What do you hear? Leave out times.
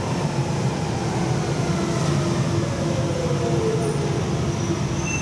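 Central line 1992 stock tube train running into the station and braking to a stop.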